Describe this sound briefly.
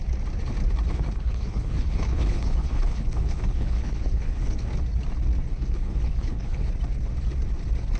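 Car driving along a road, a steady low rumble of engine and tyres.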